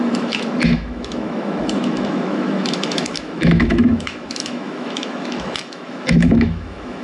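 Knife slicing through a soft glycerin soap bar, shaving off thin layers: clusters of crisp clicking crackles, with a heavier cut three times, every two to three seconds.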